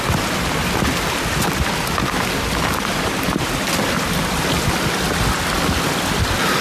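Footsteps crunching through dry leaves on a rocky trail, irregular steps about one or two a second, over a steady rush of water from a small creek.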